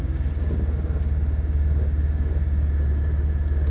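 Steady low engine rumble of an off-road vehicle driving through mud and water, heard from inside its cabin, with a faint even hiss over it.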